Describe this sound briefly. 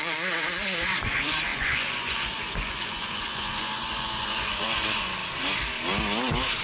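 KTM 65SX's small single-cylinder two-stroke engine revving hard and dropping back over and over as the bike is ridden around a motocross track, its pitch climbing and falling with each run and shift. A steady rush of wind noise on the helmet-mounted microphone runs under it.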